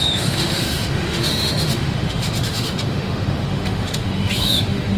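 Baby macaque squeaking: about five short, high-pitched, wavering calls a second or so apart.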